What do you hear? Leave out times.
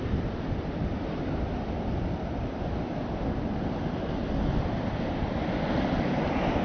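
Surf breaking and washing up a sandy beach, a steady rush of waves, with wind rumbling on the microphone.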